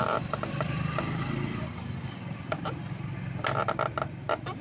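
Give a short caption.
Strap-type oil filter wrench creaking and clicking in short bursts as it grips and turns the spin-on oil filter on a Mahindra 475 DI tractor engine.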